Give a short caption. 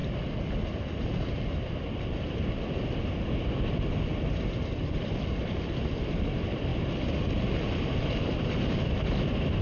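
Steady riding noise of a bike moving fast over a dirt forest trail: wind buffeting the camera microphone mixed with tyre and frame rattle over the bumpy ground.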